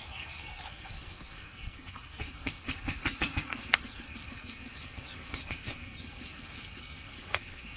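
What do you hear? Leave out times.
Liquid pouring from a plastic jerrycan into the filler on top of a diesel engine.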